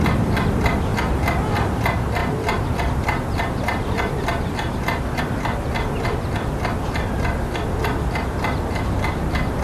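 Clock ticking faintly, with quick, evenly spaced ticks.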